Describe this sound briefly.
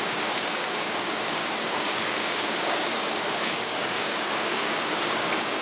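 Water pouring steadily from an inlet pipe into an aquarium tank, splashing on the surface in an even rushing noise.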